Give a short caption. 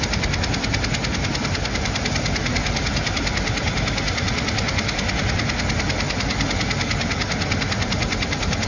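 Military helicopter on the ground with its turbine engines and four-blade main rotor running steadily, a fast, even blade beat throughout.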